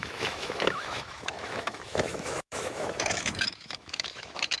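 Rustling and scraping of camping gear being handled and pulled out of motorcycle luggage, with scattered sharp clicks and a brief break about two and a half seconds in.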